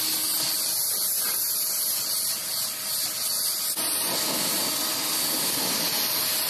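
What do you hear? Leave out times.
Water spraying from a hose trigger nozzle onto a car's bodywork and glass, a steady hiss.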